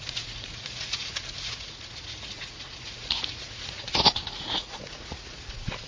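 Beagle pushing through dry brush and briars: a steady patter of crackling and snapping twigs and dry grass, with one louder, short sound about four seconds in.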